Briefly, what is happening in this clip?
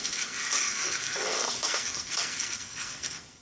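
A handmade Gauge 1 model locomotive runs slowly on low batteries: its mini DC motor and nylon gears give a thin, steady whirr, with a few light clicks.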